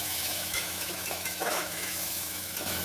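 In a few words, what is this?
frying food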